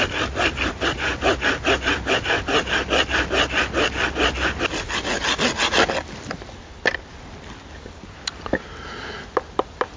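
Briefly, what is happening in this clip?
Bahco Laplander folding saw cutting at an angle through a short piece of tree limb.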